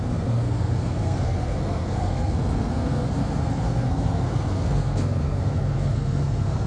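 Steady rumble of a motor vehicle's engine, even in level throughout.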